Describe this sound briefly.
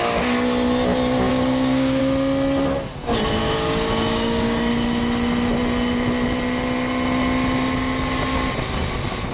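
A Morgan race car's small engine running hard under racing load, heard from on board over a steady rush of noise.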